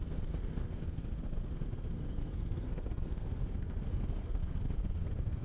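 Can-Am Spyder three-wheeled motorcycle cruising on the road: a steady engine drone mixed with wind rush over the camera microphone.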